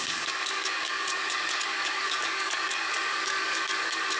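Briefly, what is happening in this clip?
Pork neck searing in an oiled nonstick pan.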